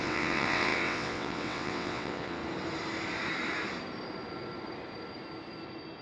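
Italo high-speed electric train rolling slowly past along the platform. Its rolling noise swells twice and then fades, and a thin high squeal from the wheels runs through the last few seconds.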